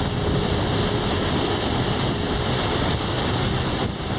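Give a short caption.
Motorboat under way at speed: its engine running, with water rushing past the hull and wind buffeting the microphone.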